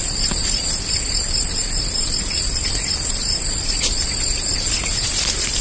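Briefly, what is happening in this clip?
Steady high-pitched chorus of insects, with a few short snaps and rustles as weeds and seedlings are pulled up by hand from the ground.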